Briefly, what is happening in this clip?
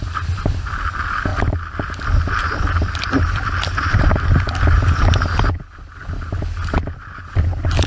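An 81-litre wave windsurf board planing fast over chop: water rushing and spraying past the hull, with frequent slaps as it hits the chop, and a heavy rumble of wind on the microphone.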